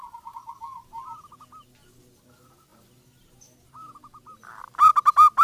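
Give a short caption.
Zebra dove (perkutut) cooing.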